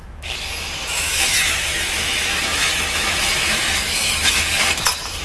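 Power tool cutting, starting abruptly about half a second in and running steadily, with a sharp snap about five seconds in.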